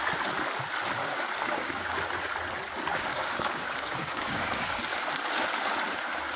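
Dense, continuous splashing of milkfish thrashing and leaping at the surface as they are crowded together inside a closing seine net during a pond harvest.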